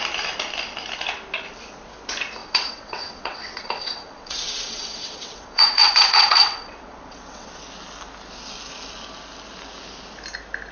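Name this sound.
dishes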